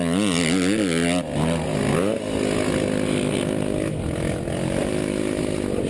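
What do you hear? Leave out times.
Honda Elite 80cc scooter's single-cylinder engine running hard on a dirt track, its revs rising and falling again and again with the throttle, wavering quickly at a couple of points.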